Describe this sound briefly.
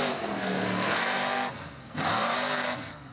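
Engine of the Punisher Chevy mega truck revving up and down over and over as it drives through deep mud.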